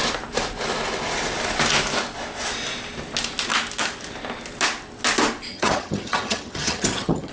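Fingernails picking and scratching at the taped flap of a cardboard box: an irregular string of sharp clicks and scrapes, as the box is worked open.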